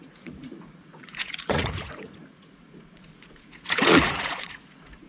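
Water splashing in three short bursts, the loudest about three and a half seconds in.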